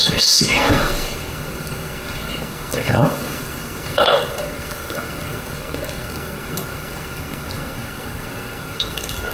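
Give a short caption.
Vodka poured slowly from a glass bottle into a jar packed with cucumber spears, giving a faint trickle and dripping of liquid.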